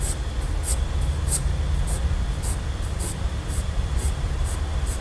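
Graphite pencil scratching on sketchpad paper in short, quick hatching strokes, about two or three a second, as diagonal lines are laid across earlier ones.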